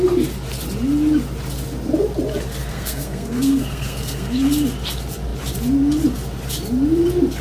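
Domestic pigeons cooing: a run of low coos, each rising and falling in pitch, about one a second. A steady low hum runs underneath.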